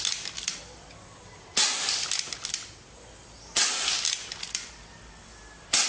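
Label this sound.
air rifle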